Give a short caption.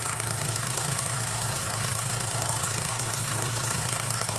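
Holden Cruze 1.4-litre turbo petrol Ecotec four-cylinder engine idling steadily, heard close up at the open bonnet.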